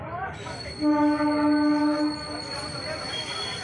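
Local electric train's horn sounding one steady blast about a second in, lasting about a second and a half, over the running rumble of the carriages. A thin high steady squeal from the wheels runs underneath.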